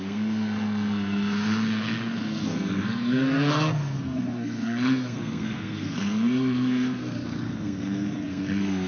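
Off-road racing buggy engine revving hard, its pitch rising and falling again and again as the throttle is worked through the dirt.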